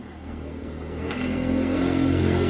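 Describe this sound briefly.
Electric angle grinder with a cutting disc cutting into the steel end of a crankshaft, its pitch dropping under load.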